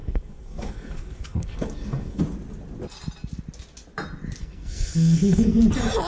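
Ice cubes clicking and rattling in short, irregular knocks as a handful is handled and pushed into the waistband of trousers. About five seconds in, loud voices break out and exclaim with wavering pitch.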